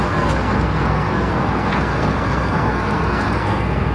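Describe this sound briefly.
Steady low rumble of a fishing boat's engine running, with a few faint clicks.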